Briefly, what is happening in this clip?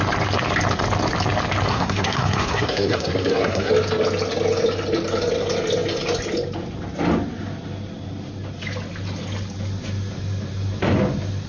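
Metal ladle stirring a large steel pot of red beans in water: several sharp clinks of the ladle against the pot, a splash.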